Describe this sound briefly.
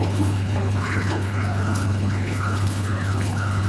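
A steady low hum, with faint bird calls repeating over it at irregular intervals.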